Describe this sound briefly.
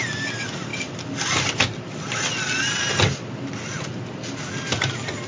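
Small electric drivetrain of a 1/24-scale RC rock crawler whirring in several short runs, its pitch sliding up and down, over a thin high whine that comes and goes.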